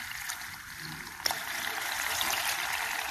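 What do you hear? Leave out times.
Mercury poured into liquid nitrogen in a glass dish: a faint, steady fizzing hiss of the boiling nitrogen.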